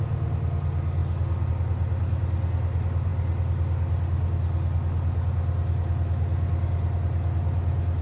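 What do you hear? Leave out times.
A Class 68 diesel locomotive's Caterpillar V16 engine runs with a deep, steady drone as it hauls coaches past the platform.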